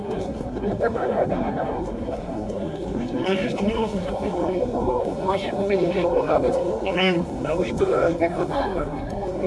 Ottignies-Louvain-la-Neuve, Belgique - Students evening break
After a long winter, it's the first real strong sunshine. I was curious to see the lake beach and make the detour. It was full of students taning, joking and drinking warm bad beers. This sound is an overview of the area.